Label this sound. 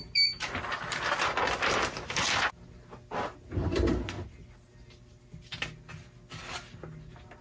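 heat press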